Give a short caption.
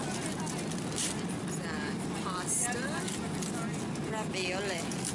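Jet airliner cabin noise in flight: a steady, even low rush of engines and airflow.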